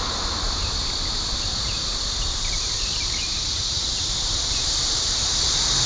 永華機械站, Guangxing Rd., Bade Dist. - Cicadas cry
Cicadas, Traffic sound